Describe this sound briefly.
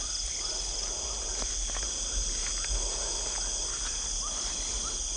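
Steady chorus of crickets and other night insects, with a few brief clicks and knocks from handling the rod in the grass.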